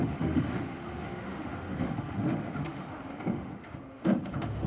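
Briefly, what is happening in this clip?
Engine idling, a steady low hum that turns rougher and uneven.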